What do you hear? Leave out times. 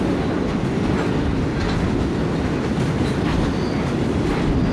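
Grain train rolling past, its wagon wheels clattering over the rails.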